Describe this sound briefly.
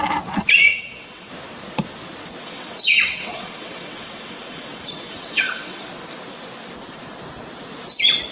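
Pearly-eyed thrasher singing.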